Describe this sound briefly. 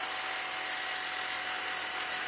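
Corded jigsaw cutting a thin wooden board in three runs.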